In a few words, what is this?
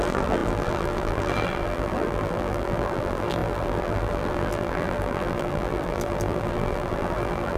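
metal clank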